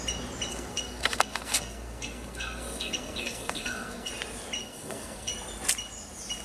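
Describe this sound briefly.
Birds chirping: short high calls repeated over and over, overlapping one another.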